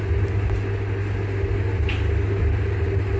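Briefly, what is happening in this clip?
Steady low hum with a few faint, brief clicks scattered through it.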